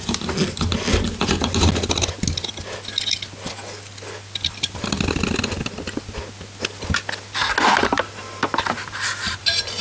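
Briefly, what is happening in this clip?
Irregular clicks, knocks, scrapes and metallic rattles of a CRT TV's chassis, circuit board and the vertical IC on its aluminium heatsink bracket being handled as the IC is fitted into the board.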